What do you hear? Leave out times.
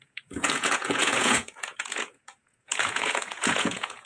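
Plastic snack packaging crinkling and rustling as the wrapped packs are handled, in irregular bursts with short pauses between them.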